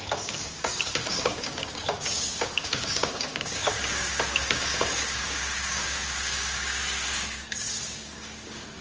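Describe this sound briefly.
Automatic metal-zipper slider mounting and cutting machine running.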